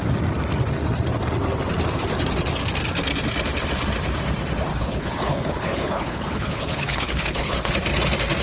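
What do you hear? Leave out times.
Automatic car wash heard from inside the car's cabin: cloth brushes scrubbing over the windshield and body, with water spraying on the glass and roof.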